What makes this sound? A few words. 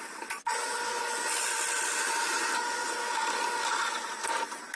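drill press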